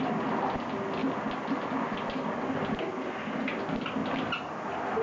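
Shower water running steadily, an even hiss, with faint short chirps or ticks scattered through it.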